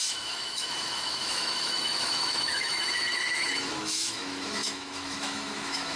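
Bench drilling machine cutting holes in steel hinge plates: a steady mechanical whine with metal-on-metal squealing, broken by two short sharp bursts about four seconds apart.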